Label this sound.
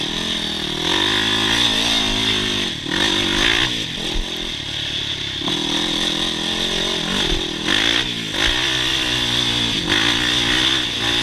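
ATV engine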